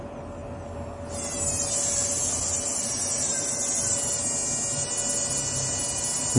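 Fuel injector driven by a 12 V square wave from a function generator, its needle chattering open and shut hundreds of times a second as a high buzzing whine. The whine starts about a second in, and its pitch shifts as the drive frequency is turned up from around 260 Hz to about 500 Hz.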